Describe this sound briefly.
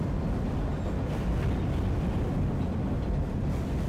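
Train running on rails: a loud, steady rumble with faint scattered clicks from the wheels and track.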